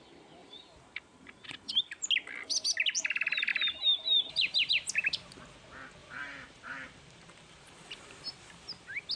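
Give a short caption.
Songbirds singing and chirping in separate bursts, with fast high trills and runs of repeated sharp notes.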